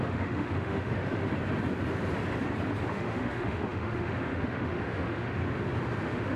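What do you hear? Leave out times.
Freight train passing at close range: the steady, loud rumble and clatter of open-top hopper cars' wheels rolling over the rails, with clickety-clack from the rail joints.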